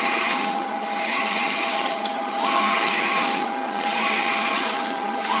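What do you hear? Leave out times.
Large-format eco-solvent printer printing on PVC.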